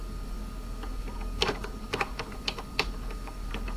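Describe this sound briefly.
Keys and buttons on the Aloka SSD-500 ultrasound scanner's control panel being pressed.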